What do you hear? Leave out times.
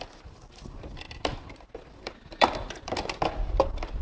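Gear being handled and set down on a tabletop: scattered light knocks and clicks with some rustling.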